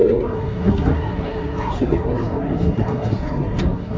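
Kelana Jaya Line LRT train standing at the platform with its doors open as passengers board: a steady low hum of the train, with a short tone in the first half second. There are murmuring voices and a sharp click near the end.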